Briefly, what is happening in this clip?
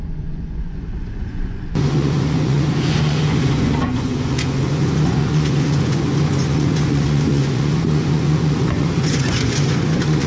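A vehicle engine running steadily.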